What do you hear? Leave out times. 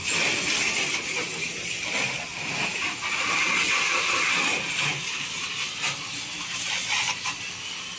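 Water jet spraying onto a truck's metal body and chassis: a continuous hiss that surges louder in bursts as the jet sweeps across the surfaces.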